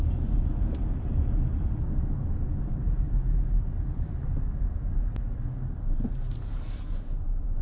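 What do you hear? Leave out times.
Steady low road and engine rumble of a car driving along a city street.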